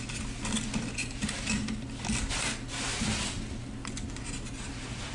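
Thin half-round wire being fed through and wrapped around a small wire ring by hand: scattered light clicks and scrapes of metal on metal, with a longer rubbing hiss about two and a half seconds in as the wire is drawn taut. A steady low hum runs underneath.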